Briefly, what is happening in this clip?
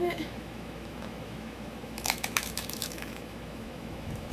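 A crisp hard-shell taco crunching as it is bitten.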